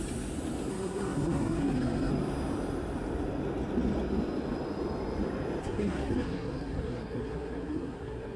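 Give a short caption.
Low-floor tram passing close, its steel wheels rumbling and clacking over the rails.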